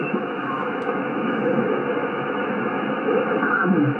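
Shortwave transceiver's receiver audio on the 20 m band in single sideband: a steady hiss of band noise, thin and narrow like a telephone line, with faint, garbled voices of distant stations underneath.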